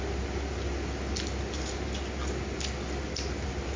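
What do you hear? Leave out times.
Someone eating rice and fried fish by hand from a ceramic plate.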